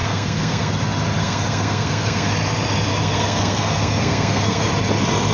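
New Holland combine harvester running steadily while cutting and threshing the crop, a loud low engine hum with machine noise over it; it cuts off suddenly about five seconds in, and a single sharp knock follows near the end.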